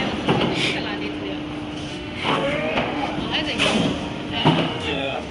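Indistinct talking in a factory workshop, with a few short knocks and clatter and a faint steady hum in the first half.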